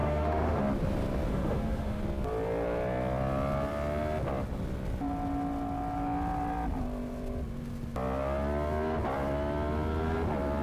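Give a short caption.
Yamaha R1's crossplane inline-four engine accelerating hard through the gears.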